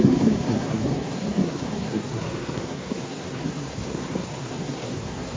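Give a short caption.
Steady rain with three rolls of thunder.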